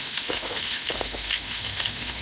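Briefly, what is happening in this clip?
Steady high-pitched chirring of insects such as crickets.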